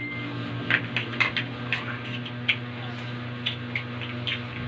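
Small plastic toy building blocks clicking and tapping as they are handled, in light, irregular clicks over a steady low hum.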